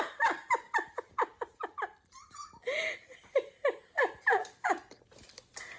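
A woman laughing hard in rapid, short, falling 'ha' bursts, about five a second, in two runs with a brief break about two and a half seconds in.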